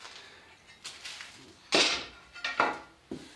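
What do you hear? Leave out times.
Plastic packing bag crinkling and rustling as bagged bandsaw parts are handled and lifted out of the shipping box.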